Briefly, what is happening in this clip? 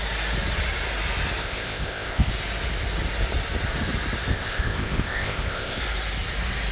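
A steady, even hiss with a low rumble underneath.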